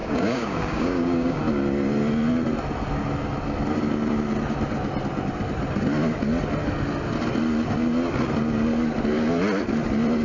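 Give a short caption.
Dirt bike engine under way on a rough, rocky trail.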